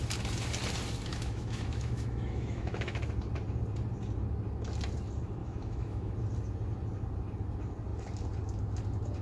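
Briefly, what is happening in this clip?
Potting soil poured from a plastic container into cut plastic-bottle planters, pattering and rustling in several short bursts, over a steady low rumble.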